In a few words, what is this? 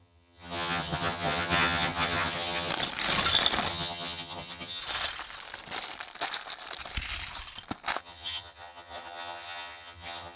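plastic bag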